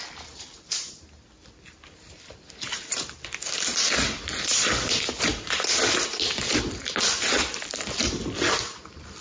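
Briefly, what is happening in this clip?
Thick glossy slime with clay, glitter and foam beads mixed in, pressed, stretched and folded by hand, giving dense sticky crackles and pops. The crackling comes in stretches with two short quiet pauses.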